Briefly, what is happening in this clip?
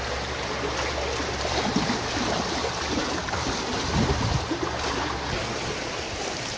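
Water rushing steadily along the hulls of a Corsair F24 Mk II trimaran under sail, with wind rumbling on the microphone and a few short knocks.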